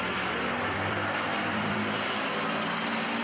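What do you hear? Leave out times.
Steady low hum under an even hiss.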